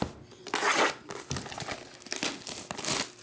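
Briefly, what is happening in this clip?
Plastic shrink wrap crinkling and tearing as it is stripped off a cardboard trading-card box, in irregular bursts of rustling.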